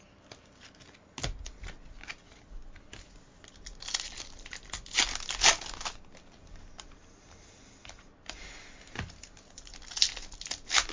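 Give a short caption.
A foil trading-card pack being torn open by hand, its wrapper crinkling in two loud spells.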